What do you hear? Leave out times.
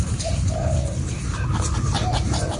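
Crested porcupine feeding close up, chewing fruit and vegetables: a rapid, irregular run of crunching clicks with short low sounds in between.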